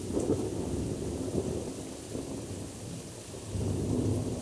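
Thunder rumbling from a thunderstorm, swelling up with a couple of cracks in the first two seconds, easing, then rolling up again near the end.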